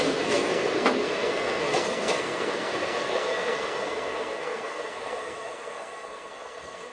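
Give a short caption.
Passenger train of blue coaches running past, a steady rumble with the wheels clicking over the rail joints in an irregular clatter.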